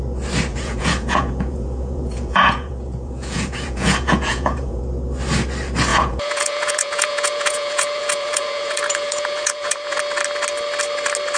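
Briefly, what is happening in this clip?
Knife slicing through a whole lemon on a wooden cutting board, the blade tapping the board at each cut.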